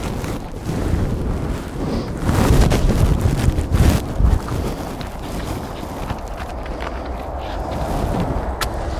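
Handling noises from a person kneeling in snow while priming a kerosene blowtorch with methylated spirits: rustling and crunching, loudest in two bursts about two and a half and three and a half seconds in, with one sharp click near the end.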